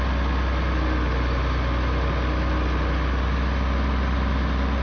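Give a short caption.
International Harvester 1066 tractor's six-cylinder diesel engine running steadily after its first start following a winter of sitting.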